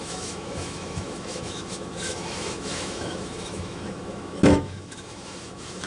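Hands gathering and pressing pastry dough on a floured stone countertop, soft rubbing and handling noises. About two-thirds of the way through there is one sharp knock, as the wooden rolling pin comes down, and then the pin rolls over the dough.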